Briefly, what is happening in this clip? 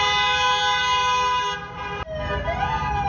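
Car horns of parading Jeeps honking loudly and almost without a break, several held notes overlapping.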